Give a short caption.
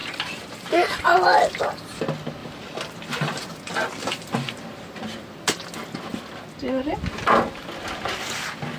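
Intermittent, indistinct voices with a few sharp clicks or knocks between them.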